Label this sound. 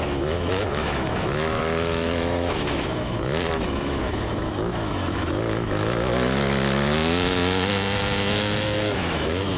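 motorcycle engine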